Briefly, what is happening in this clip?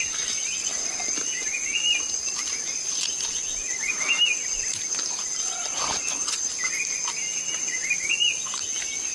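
Outdoor insect ambience: a steady high-pitched insect drone.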